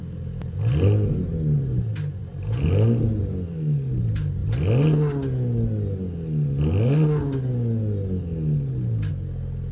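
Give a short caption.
Porsche Panamera 4S's 2.9-litre twin-turbo V6 through its sport exhaust, revved while parked: four quick blips that rise and fall back to idle.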